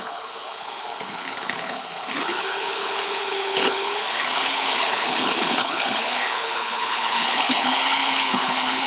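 Electric hand mixer running, its beaters whipping butter into mashed potatoes in a stainless steel pot. The motor's whine wavers in pitch as the load changes and gets louder about two seconds in.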